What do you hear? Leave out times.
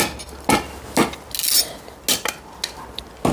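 Hatchet chopping firewood.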